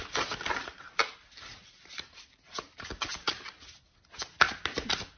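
A Tarot Illuminati deck shuffled by hand: a fast, irregular run of card slaps and riffles.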